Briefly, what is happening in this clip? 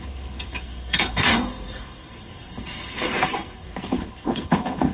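Objects being handled: a series of separate knocks and clicks.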